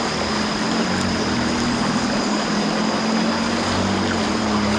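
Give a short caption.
Shallow creek water running steadily.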